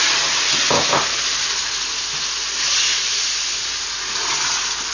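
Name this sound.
frying pan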